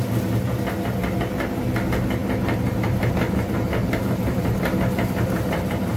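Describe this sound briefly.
Meat grinder running with a steady motor hum, a dense crackle running through it as crunchy yellow snack food is ground into crumbs.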